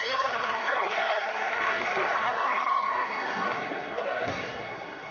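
Boxing ring bell ringing to start the round, its ring fading within the first half-second, followed by a crowd shouting, with a dull thud near the end.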